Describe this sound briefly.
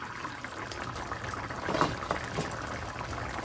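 A pot of drumstick and shrimp tamarind curry bubbling steadily as it boils.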